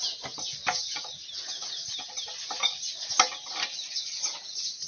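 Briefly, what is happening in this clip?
Irregular metal clinks and knocks of hand tools and small parts being handled while a scooter's front brake hose and front wheel are worked loose.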